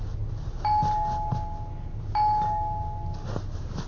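Two-tone doorbell chime, a higher note then a lower one, rung twice about a second and a half apart, each ring followed by a short click.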